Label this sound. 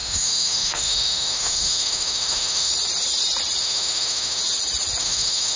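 insects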